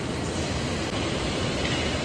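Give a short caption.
Steady low roar of a forced-air diesel burner firing into a horizontal carbonization furnace to preheat it.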